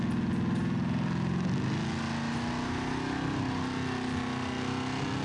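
Lifted pickup truck's engine revving as it pushes through a mud pit. The pitch climbs about one and a half seconds in, holds high, then drops near the end.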